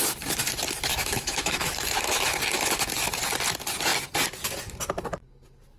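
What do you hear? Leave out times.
Crinkly plastic wrapper pouch being torn open and crumpled by hand.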